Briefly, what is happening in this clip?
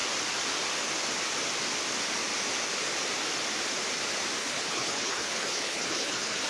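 Mountain river rushing over rocks and small cascades: a steady, unbroken rush of white water.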